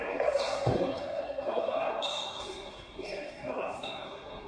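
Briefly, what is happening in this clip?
Indoor floorball play in a large echoing gym hall: players calling and shouting, knocks of sticks and the plastic ball, and short high squeaks.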